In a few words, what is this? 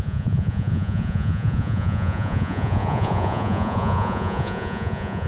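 rumble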